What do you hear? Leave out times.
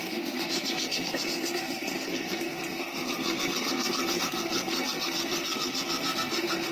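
Battery-powered toothbrush buzzing steadily while brushing teeth; the buzz starts suddenly and runs on evenly.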